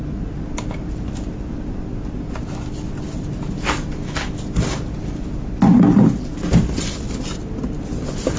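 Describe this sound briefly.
Small plastic clicks, taps and scrapes from a DJI Mini 2 remote controller and its phone holder being handled and fitted.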